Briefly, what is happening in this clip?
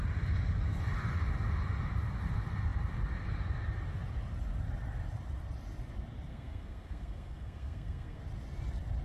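Boeing 767 freighter's twin jet engines at takeoff power: a loud rumble with a whine as it runs down the runway.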